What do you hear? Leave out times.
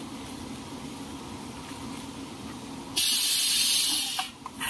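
Steady low hum of the towel paper fold machine.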